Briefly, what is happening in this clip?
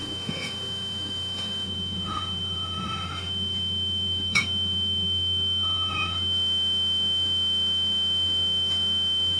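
A single high-pitched ringing tone, held steady and growing gradually louder throughout. A few sharp clinks of a fork against a plate sound over it.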